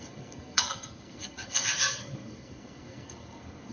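Hacksaw cutting the metal armour of MC cable: a sharp metallic click about a second in, then one short rasping stroke.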